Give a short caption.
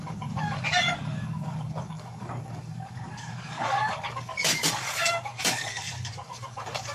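Chickens clucking now and then over a steady low hum.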